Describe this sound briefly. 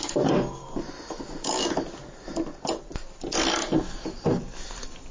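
Hand socket ratchet clicking in short, irregular strokes as it tightens the bolt that holds the pulley onto a lawn-tractor mower deck spindle.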